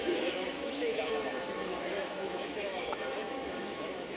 Mechelen, Belgique - Old persons visiting Mechelen
On a quiet Sunday morning, a group of old persons is visiting Mechelen. They are walking in the old cobblestones streets, discussing and laughing about anything. Far away, the OLV-over-de-Dijlekerk bells are ringing.